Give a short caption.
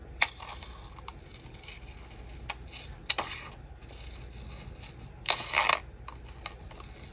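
Small scissors snipping through a paper sticker sheet in several separate cuts, with clicks and rustles of the paper being handled.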